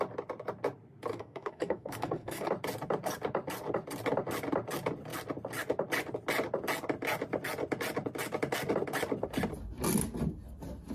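Ratchet wrench with a socket clicking in quick, fairly even strokes, about four a second, as a nut is run down on a light's mounting bolt. There is a louder clunk near the end.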